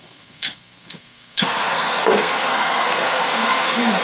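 A couple of sharp clicks, then a handheld propane blowtorch lights about one and a half seconds in and hisses steadily, with one more knock just after it lights.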